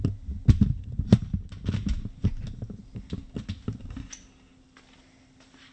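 Camera handling noise: a quick run of knocks and low thumps as the camera is moved and set steady. They stop about four seconds in, leaving a faint steady hum.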